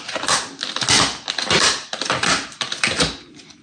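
A tarot deck being shuffled by hand: a run of light, papery card swishes and taps, about two a second, that stops a little after three seconds in.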